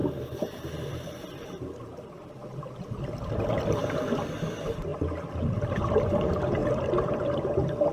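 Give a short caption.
Scuba diver breathing through a regulator underwater.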